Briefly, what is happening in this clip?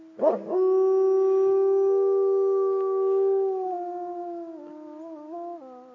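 Several wolves howling together, long held howls overlapping at different pitches.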